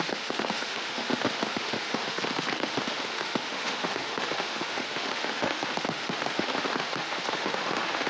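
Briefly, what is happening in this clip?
Heavy rain falling steadily on forest foliage and a wet path, with many sharp close drop hits.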